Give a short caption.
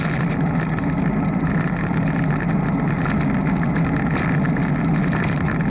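Steady, unbroken noise of a bicycle ride picked up by a Sony HDR-AS100 action camera, loudest in a low hum.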